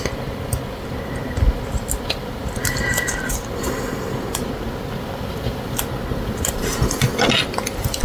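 Fingernails picking at a sticker's thin plastic backing film to peel it off: faint, scattered clicks, with a brief cluster of louder ones about seven seconds in.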